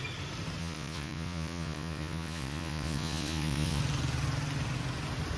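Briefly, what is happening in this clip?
Street traffic.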